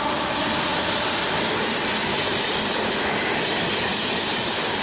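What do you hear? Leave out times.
Diesel freight locomotives and cars rolling past close by: a loud, steady running noise of engines and wheels on the rails.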